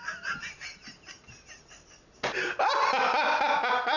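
A man laughing: quiet, rapid pulses of laughter that break into loud, full laughter about halfway through.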